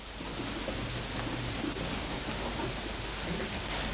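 A pigeon cooing faintly over quiet room tone.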